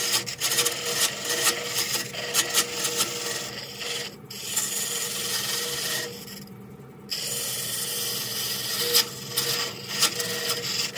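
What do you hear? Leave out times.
A turning tool cutting into spinning tea tree (melaleuca) wood on a lathe, parting off the base of a vase.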